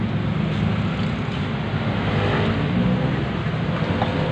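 Steady noise of road traffic.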